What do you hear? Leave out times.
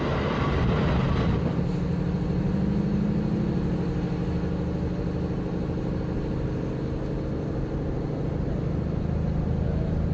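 Diesel engine of a KiHa 40 railcar heard from inside the passenger cabin: a steady low drone whose pitch shifts now and then as the train runs.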